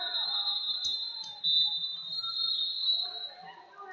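A long, high-pitched steady tone, broken briefly about one and a half seconds in, over the chatter of voices in a large hall.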